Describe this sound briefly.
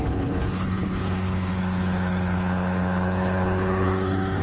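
Suzuki GSX-R150's single-cylinder four-stroke engine running under way.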